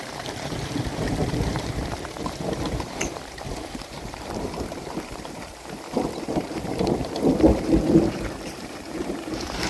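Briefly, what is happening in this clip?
Rain falling, with gusty wind rumbling on the microphone that swells and eases several times.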